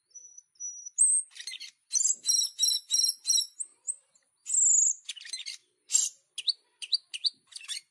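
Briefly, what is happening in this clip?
Asian glossy starling (cucak keling) singing non-stop: a long run of sharp, high-pitched chirps, whistles and buzzy rattles.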